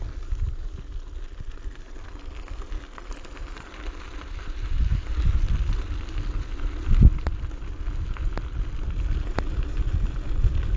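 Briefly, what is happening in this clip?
Mountain bike running fast downhill: wind buffeting the microphone with a low rumble, and tyres crackling and rattling over gravel and broken pavement with scattered sharp clicks.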